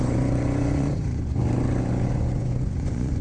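Harley-Davidson Low Rider S V-twin, with a stage 2 kit and an S&S 475 cam, running through a TBR 2-into-1 exhaust as the bike accelerates, revs rising. About a second in, the revs drop for an upshift, then climb again.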